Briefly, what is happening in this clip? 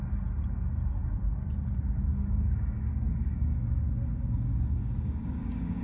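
Steady low rumble and hum of a car idling, heard from inside its cabin.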